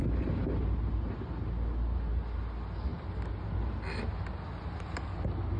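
Driver's cab of a standing electric train: a steady low hum from the train's onboard equipment, with a couple of sharp clicks near the end.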